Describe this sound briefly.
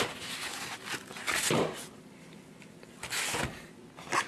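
Cardboard box and white foam packing inserts being handled while a mini projector is unpacked: rubbing and scraping with several short knocks.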